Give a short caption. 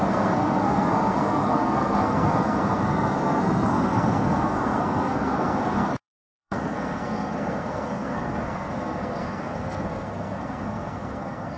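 Several heritage diesel locomotives coupled together, including a green Class 45 'Peak', engines running steadily with a held hum as they pass slowly on the line.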